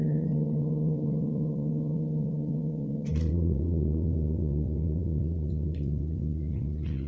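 Large Wuhan gong (tam-tam) ringing with long, sustained low tones. A fresh stroke about three seconds in brings in a deeper hum that keeps ringing.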